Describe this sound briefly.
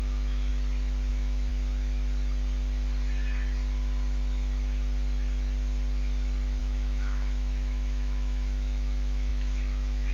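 Steady electrical mains hum with a stack of overtones, unchanging in level.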